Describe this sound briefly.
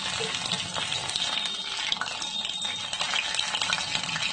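Batter-coated Bombay duck (lote fish) pieces deep-frying in hot oil in a kadai: a steady crackling sizzle of bubbling oil.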